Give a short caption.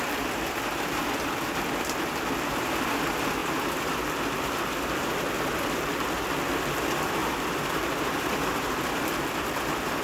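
Heavy rain pouring steadily, an even, unbroken hiss with no let-up.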